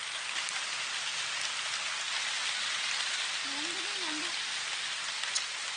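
Steady outdoor hiss with a few faint clicks from a knife scoring a whole raw chicken on a wooden stump. A faint wavering tone comes in about three and a half seconds in.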